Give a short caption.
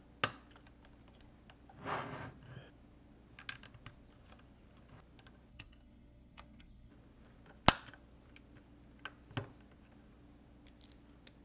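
LEGO plastic bricks being handled and pressed together: scattered small clicks and ticks.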